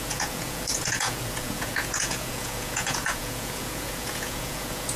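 Computer keyboard keys and mouse buttons clicking in small clusters, about one cluster a second, over the first three seconds or so.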